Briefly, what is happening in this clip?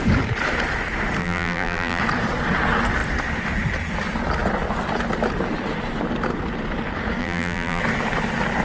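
Mountain bike riding fast down a dirt singletrack: steady wind rush on the camera microphone over the low rumble of knobby tyres rolling on packed dirt, with scattered small clicks and rattles from the bike.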